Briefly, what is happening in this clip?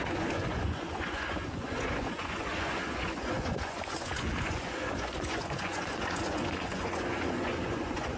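Specialized Stumpjumper mountain bike riding fast along a dirt singletrack: tyres running over packed dirt and roots, and the bike rattling with many small knocks over the bumps.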